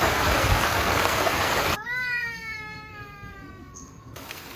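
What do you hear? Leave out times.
Waterfall pouring into a rock pool, a steady rush of water.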